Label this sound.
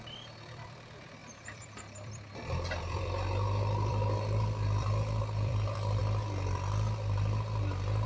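engine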